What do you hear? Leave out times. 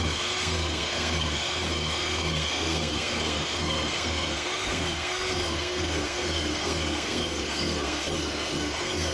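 Angle grinder with a toothed wood-carving disc hollowing out a damp cherry-wood blank. Its motor whine wavers as the disc bites into the wood and eases off in repeated passes, and the damp wood clogs the disc.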